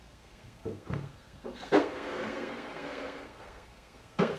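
A few knocks and thuds, with a rustling scrape lasting about a second and a half in the middle and one more sharp knock near the end, as a person gets up from a seat at a kitchen counter and moves away.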